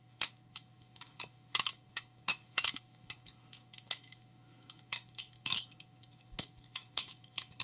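Cheburkov balisong (butterfly knife) with titanium handles being flipped: an irregular run of sharp metallic clicks and clacks, two or three a second, as the handles and blade knock together. The reviewer thinks it sounds a bit cheap.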